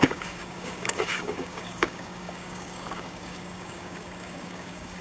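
Steady hum of a solar-powered 12-volt Fan-Tastic Endless Breeze fan running, with a few sharp clicks in the first two seconds.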